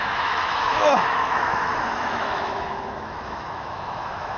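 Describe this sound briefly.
Suzuki DR200's air-cooled single-cylinder engine running as the dual-sport bike rides slowly through wet snow, heard as a steady drone mixed with a rushing haze.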